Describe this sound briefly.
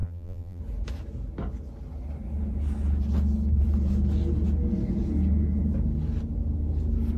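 Cotton fabric rustling and rubbing as it is handled and unfolded on a cutting table.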